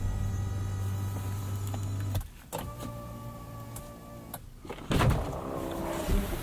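Ford 6.7-litre Power Stroke turbo-diesel idling, then shut off with a click about two seconds in. A small electric motor then whines for about two seconds, and a sharp clunk near five seconds in sounds like the door latch opening.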